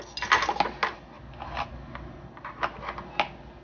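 Light metal clicks and taps from a set of metal measuring spoons while ground black pepper is measured and tipped into the bowl: a quick run of clicks in the first second, then a few single clicks.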